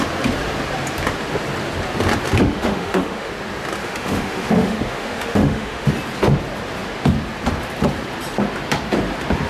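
A string of short knocks and thuds of a hard plastic washing-machine cabinet being handled and pressed into place by hand, about one or two a second and coming more often in the second half, over steady workshop background noise.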